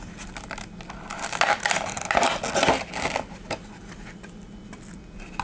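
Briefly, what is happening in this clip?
Cardboard box and plastic packaging being handled as a flashlight box is opened: irregular scraping and rustling.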